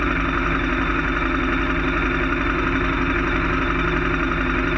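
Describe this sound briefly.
KTM 1190 Adventure S's V-twin engine slowing down.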